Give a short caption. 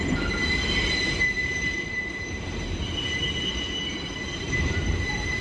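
R62 subway car running through a tunnel curve, its wheels squealing against the rails in a thin, steady high whine over a heavy low rumble.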